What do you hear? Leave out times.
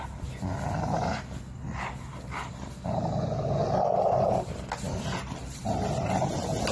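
American Bully dog growling in repeated bursts as it grips and tugs on a rope toy hanging from a spring pole, the play growls of a tug game.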